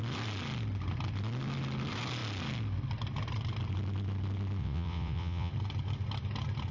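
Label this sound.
car engine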